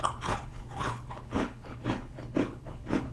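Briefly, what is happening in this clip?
A person crunching and chewing mouthfuls of dry Oreo O's cereal.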